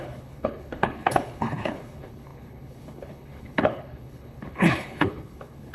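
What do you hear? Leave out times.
A heavy flywheel knocking and scraping against the crankshaft end of a Porsche 911 engine as it is rocked and shifted to find its locating dowel: irregular metallic clunks and clicks, a few at a time, over a steady low hum.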